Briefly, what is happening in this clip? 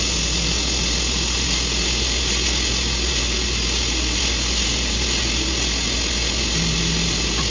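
Dental suction tip hissing steadily over a constant low hum of operatory equipment, as sodium hypochlorite irrigant in the root canal is activated by laser.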